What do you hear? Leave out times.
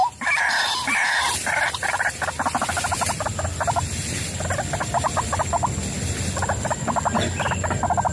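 White-breasted waterhen (ruak-ruak) calling.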